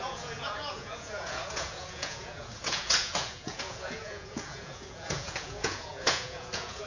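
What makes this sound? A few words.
fighting sticks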